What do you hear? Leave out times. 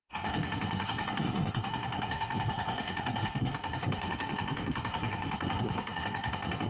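Small diesel tractor engine running steadily under load while pulling a tined cultivator through the soil, with a rapid, even knocking from its firing.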